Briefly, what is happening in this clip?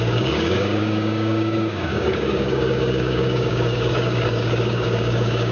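A MerCruiser 5.0-litre V8 stern-drive engine running out of the water on a flushing hose, with water discharging through the prop hub. It idles steadily, with quick throttle blips that rise and fall in pitch.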